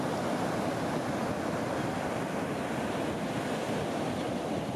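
Pacific Ocean surf breaking and washing up the beach, a steady, unbroken rush of waves.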